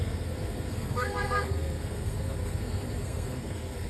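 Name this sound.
vehicle horn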